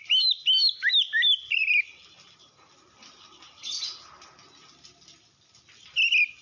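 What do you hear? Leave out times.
Caged Oriental magpie-robin singing loudly in short phrases of quick rising and falling notes.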